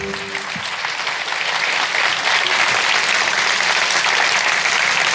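Audience applauding, growing over the first second or two and then holding steady.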